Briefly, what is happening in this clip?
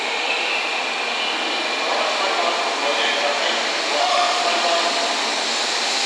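N700-series Shinkansen running slowly into a station platform, with a crowd chattering.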